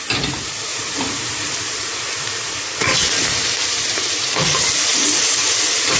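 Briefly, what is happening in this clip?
Onions frying in oil in a stainless steel pan, with a wooden spatula knocking and scraping as it stirs.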